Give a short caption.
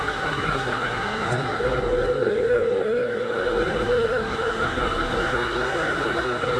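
Nissan Almera GTI rally car's 2.0-litre four-cylinder engine heard from inside the car, driven hard, its revs climbing in several pulls with drops between them at the gear changes, over steady road and wind noise.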